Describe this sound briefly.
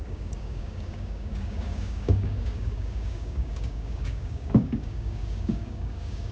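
Loud, steady rumble and hiss of a standing Amtrak Superliner train at a station platform.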